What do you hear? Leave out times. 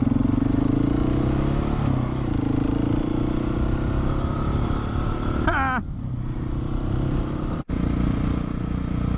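Motorcycle engine running as the bike rides off.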